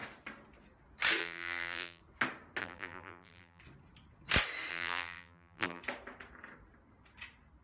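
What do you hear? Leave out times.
A socket tool undoing bolts in short bursts.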